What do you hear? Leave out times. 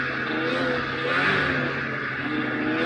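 Old Ski-Doo Formula Z snowmobile's two-stroke engine running under way, its revs rising and falling again and again as the throttle works, over a steady rushing noise.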